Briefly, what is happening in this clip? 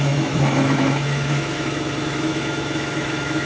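Cheap 775 DC motor spindle on a belt drive running a 10 mm end mill through metal, with a steady motor whine under the cutting noise.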